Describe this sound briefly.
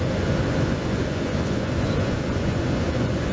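Jet airliner engine and cabin noise heard from inside the cabin beside the wing: a loud, steady, deep rumble with a thin steady whine, while the plane is on the runway.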